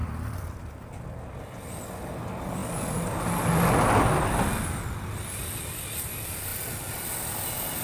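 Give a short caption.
Road traffic passing: motorcycles and cars going by one after another, each swelling and fading.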